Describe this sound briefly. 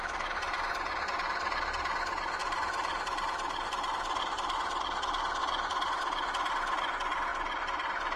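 Sound decoder of an H0-scale DA 060 (Romanian CFR class 60) diesel-electric locomotive model playing a steady diesel engine running sound.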